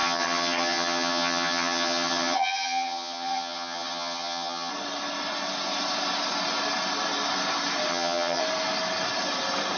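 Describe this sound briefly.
Great Western 2800-class 2-8-0 steam locomotive No. 2807 blowing off steam with a loud, steady hiss.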